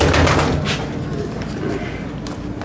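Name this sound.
plastic basket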